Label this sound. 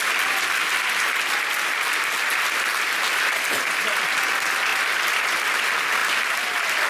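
applause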